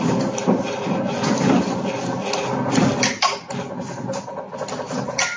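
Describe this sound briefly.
GW 9751 bobbin transformer coil winding machine running, winding thick enamelled copper wire onto a bobbin.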